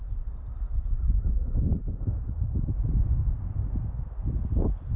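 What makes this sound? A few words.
rumble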